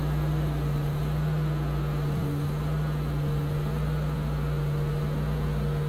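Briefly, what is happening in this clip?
Wood-Mizer LX150 portable band sawmill running: its gasoline engine and band blade give a loud, steady hum as the saw head is worked along the log.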